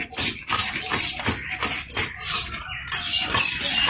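Thin bamboo twigs being cut into short pieces with a sickle: a string of crisp clicks and snaps, about two or three cuts a second.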